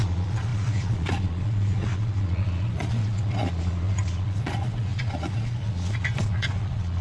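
Hoe chopping into the soil: four sharp strikes about a second and a half apart, with a few lighter knocks, over a steady low hum.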